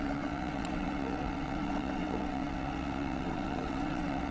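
A small engine on the boat running steadily at one constant speed: an even, unbroken drone.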